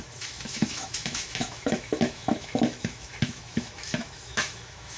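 Spoon scraping and knocking against a plastic mixing bowl as a wet ground beef, gravy and corn mixture is scooped out into a skillet: a run of irregular clicks and knocks.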